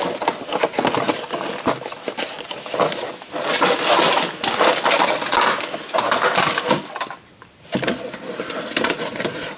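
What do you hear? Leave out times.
Unboxing handling noise: a cardboard toy box being opened and its flaps bent back, plastic bags rustling, and hard plastic toy parts clicking and knocking, in irregular bursts.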